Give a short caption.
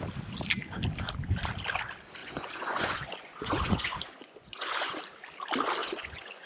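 Wind gusting over the microphone with small waves lapping at the shoreline: an uneven rushing noise that swells and fades.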